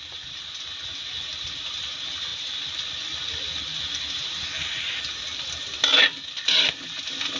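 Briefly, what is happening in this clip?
Cubed potatoes sizzling steadily as they fry in a wide steel wok, with a metal spatula scraping and tossing them against the pan in quick repeated strokes.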